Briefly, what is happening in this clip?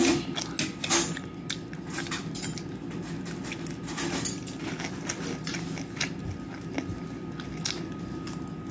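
Metal spoon and chopsticks clinking and tapping against dishes while eating: irregular sharp clinks, a handful of them much louder than the rest.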